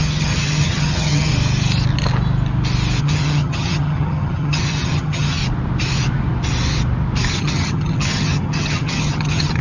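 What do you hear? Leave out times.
Aerosol spray paint cans hissing in repeated bursts with many brief gaps, over a steady low hum.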